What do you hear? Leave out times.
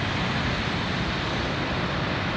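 A train of carriages rolling past and drawing away, a steady rush of wheel and rail noise with no horn.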